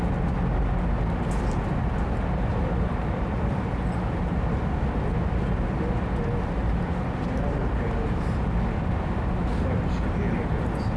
State St, Santa Barbara, CA, USA - Quiet Downtown Afternoon
A calm Friday afternoon in Downtown Santa Barbara, this recording was taken in a small courtyard just on the side of State Street outside a Metropolitan Theater. Wedged between a multitude of shops, theatres and cafes, we can hear the steady footsteps of people passing by, the clinking of cutlery from nearby eateries, and the distant flow of traffic--as well as some very quiet birds in the trees above.